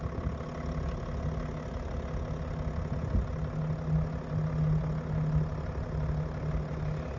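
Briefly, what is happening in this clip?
BMW 730d's six-cylinder diesel engine idling steadily while the car creeps slowly out of its parking space and back in under remote control parking.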